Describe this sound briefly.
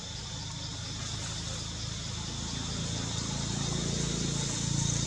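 A steady, high-pitched buzzing chorus of insects in the trees.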